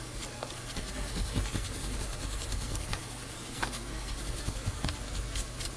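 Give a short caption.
Cotton swab rubbing metal polishing powder over a small black-primed model radiator: faint scratchy brushing with a few light clicks, over a low steady hum.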